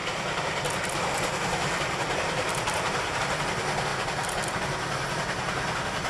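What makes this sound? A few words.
steam locomotive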